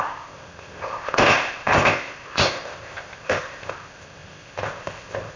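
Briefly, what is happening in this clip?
Hard plastic hose-reel parts knocking and clacking together as the drum is worked onto the frame.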